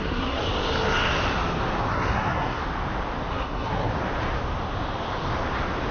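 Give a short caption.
Car driving: a steady rush of road and engine noise, swelling briefly a few times.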